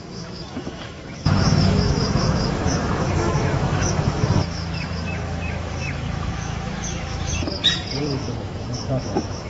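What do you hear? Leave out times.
Insects chirping in quick, even pulses over a steady high-pitched hum.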